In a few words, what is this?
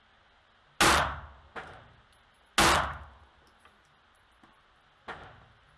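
pistol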